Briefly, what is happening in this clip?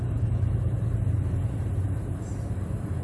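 Towboat diesel engines pushing a loaded barge tow upriver: a steady, deep rumble.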